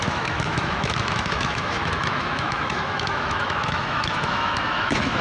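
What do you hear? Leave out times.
Fireworks display: a steady crackling hiss from ground-level fountain fireworks.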